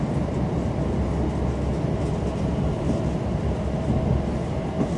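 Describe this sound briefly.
Inside a Class 720 Aventra electric multiple unit running along the track: a steady rumble of wheels on rail with occasional knocks over joints.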